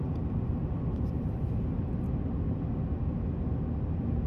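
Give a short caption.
Steady low rumble of road, tyre and engine noise inside a car's cabin at highway speed.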